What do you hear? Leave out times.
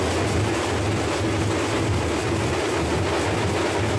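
Loud, steady rumbling din of a large packed crowd, with no clear words or tune standing out.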